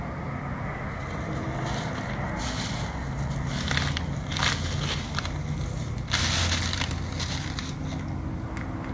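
Plastic bags and litter crinkling in several short bursts over a faint low rumble, the longest crinkle a little past the middle, as the puppies move over the rubbish.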